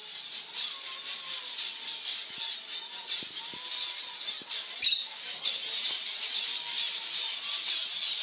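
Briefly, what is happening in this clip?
A flock of small cage finches, European goldfinches, zebra finches and canaries, chirping and twittering together in a dense, continuous high chatter, with a few sharp clicks.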